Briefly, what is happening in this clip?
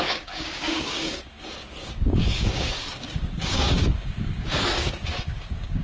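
Expanded polystyrene (EPS) insulation board rubbing and scraping against the EPS guillotine cutter in a run of four or five short strokes.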